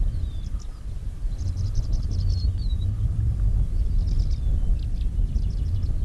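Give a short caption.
Open-grassland ambience: a steady low rumble, with small birds calling over it throughout in short chirps, quick downward whistles and rapid ticking trills.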